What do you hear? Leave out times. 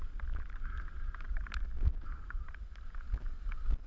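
Wind rumbling over an action camera's microphone as a mountain bike rides down a rocky dirt trail. Frequent clicks and knocks come from the bike rattling over rocks and ruts.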